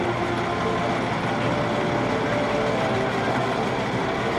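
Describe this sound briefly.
Heavy multi-axle military truck's diesel engine running steadily at a constant loud level, with a faint steady whine over the engine noise.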